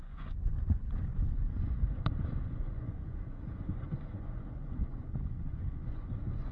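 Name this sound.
wind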